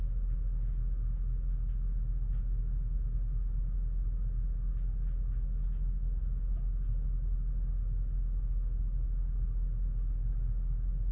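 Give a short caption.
Steady low rumble of a EuroCity passenger train running along the line, wheels on the rails, heard from inside the coach, with faint scattered clicks and rattles.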